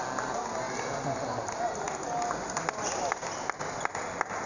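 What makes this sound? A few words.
table tennis ball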